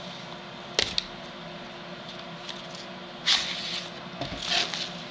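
Handling noise from a Cold Steel 12-inch Sax machete and its sheath: two sharp clicks about half a second in, then two short bursts of rustling and scraping in the second half.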